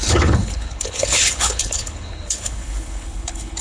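Steel tape measure being pulled out and set against a gearbox shaft inside the bellhousing: a brief rustle followed by a few sharp light clicks, over a steady low rumble.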